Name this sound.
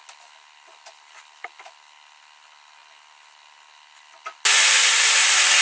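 table saw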